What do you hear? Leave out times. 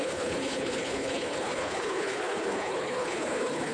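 A grid of 600cc Supersport race motorcycles revving hard together at the race start.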